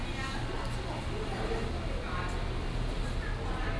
福安市場, Taichung City - in the Market
walking in the Public retail market, Binaural recordings, Sony PCM D100+ Soundman OKM II
Xitun District, Taichung City, Taiwan, 24 September 2017, 10:15